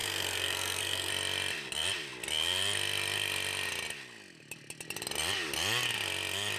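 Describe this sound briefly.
Two-stroke chainsaw cutting along the length of a log, freehand-ripping it into planks.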